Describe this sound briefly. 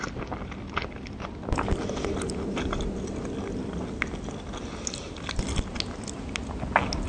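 Close-miked eating: chewing noodles and snow fungus with wet mouth clicks and soft crunches.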